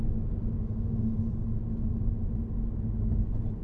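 Honda Odyssey RB3 minivan being driven, heard from inside the cabin: steady engine and road rumble with a low, even hum.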